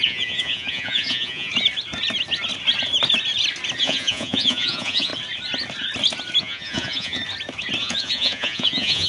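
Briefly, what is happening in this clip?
A brood of young chicks peeping continuously, many high chirps overlapping.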